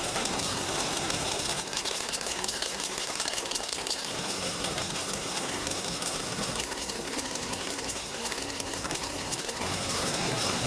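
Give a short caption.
Candy factory machinery running with a rapid mechanical clatter over a steady hum.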